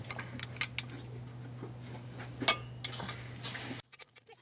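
Scattered sharp metallic clicks and clinks of a torque wrench and socket on the clutch pressure-plate bolts, over a faint steady hum that cuts off near the end.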